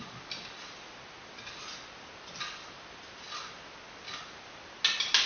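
Spoon stirring sugar into a bowl of stew: soft scraping strokes about once a second, then a quick run of sharp clicks near the end.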